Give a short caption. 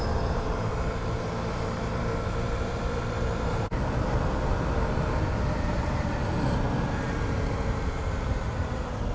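Honda Ruckus scooter's small engine running under way, with wind and road rumble.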